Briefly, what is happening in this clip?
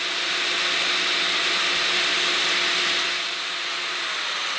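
Corded DeWalt angle grinder running free at full speed with no load, a steady motor whine and hiss.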